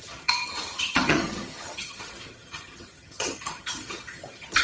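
Metal spoons clinking against ceramic bowls during a meal: a few light, separate clinks, the first about half a second in ringing briefly.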